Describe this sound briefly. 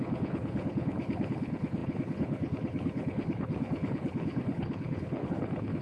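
Small engine of a motorized outrigger boat (bangka) running steadily underway, a fast, even putter.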